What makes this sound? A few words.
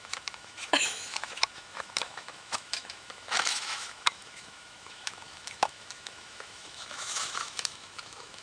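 rustling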